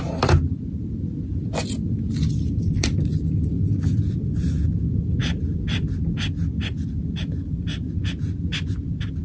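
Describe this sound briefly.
Chisel-tip Stabilo Boss highlighter scraping across notebook paper in many separate strokes.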